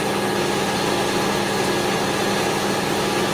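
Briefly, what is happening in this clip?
Metal lathe running steadily, turning a piece of 100 mm round stock and cutting across its face to true it up.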